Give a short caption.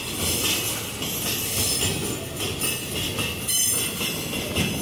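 Empty iron-ore gondola wagons rolling past close by: steel wheels clacking irregularly over rail joints above a steady low rumble, with bursts of high-pitched wheel screech.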